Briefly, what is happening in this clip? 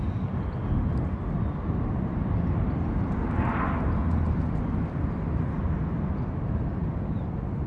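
Steady low outdoor background rumble.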